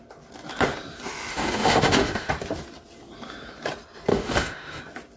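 A cardboard shipping package being opened and handled: a few sharp clicks and knocks, with a longer rustle about one and a half seconds in.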